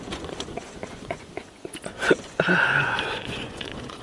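Close chewing and small mouth clicks of a man eating a sandwich roll. About two and a half seconds in comes a brief held hum-like sound lasting about a second, the loudest part.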